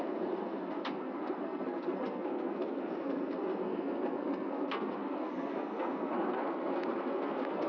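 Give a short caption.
Leviathan roller coaster train climbing its lift hill: a steady clattering run along the track, with occasional sharp clicks.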